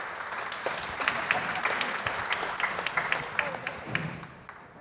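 Audience applauding: the clapping swells over the first second or so and dies away near the end.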